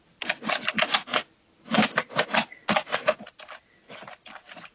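Typing on a computer keyboard: three quick runs of keystrokes, then a few fainter scattered taps, as a short question is typed into a video-call chat.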